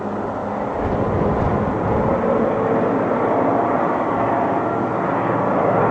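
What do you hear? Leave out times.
Two EMD G26 diesel locomotives working at full throttle (notch 8) to haul a heavy freight train uphill.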